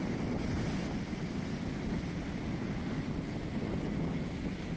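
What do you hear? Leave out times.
Ocean surf breaking and washing over shoreline rocks, with wind buffeting the microphone, a steady noise throughout.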